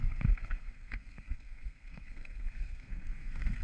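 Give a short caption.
Mountain bike riding down a rocky, loose-stone trail: continual rattling and knocking as the tyres and frame clatter over the stones, under a deep rumble of wind on the microphone.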